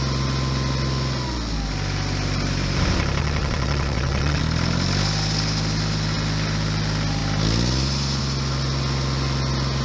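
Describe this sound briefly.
Tractor engine running steadily at a low pitch.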